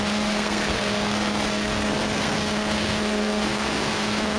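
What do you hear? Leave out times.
O.S. Max .25 LA two-stroke glow (nitro) engine on an RC plane, heard close up from an onboard camera.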